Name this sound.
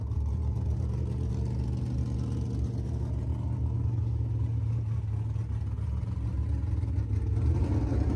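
car engine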